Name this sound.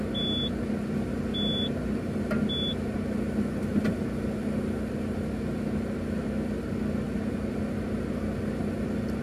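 car chime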